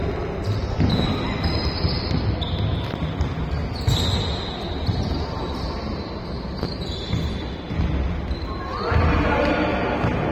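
Indoor korfball game: sneakers squeak on the court floor every second or so, with thuds of the ball and feet, over a hall murmur, echoing in the large hall. There is a louder shout near the end.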